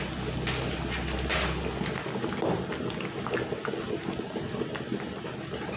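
Asam pedas curry simmering and bubbling in a metal wok, with a metal ladle stirring through it. There is one sharp clink about two seconds in.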